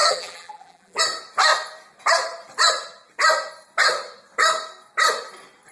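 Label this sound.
dog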